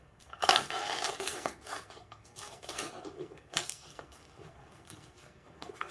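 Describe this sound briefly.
Hands handling electrical wiring and tape.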